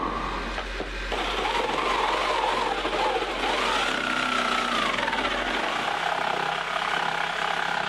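Makita jigsaw cutting through a wooden cabinet panel to make a vent opening. It starts in earnest about a second in, and its motor pitch wavers up and down as the blade works.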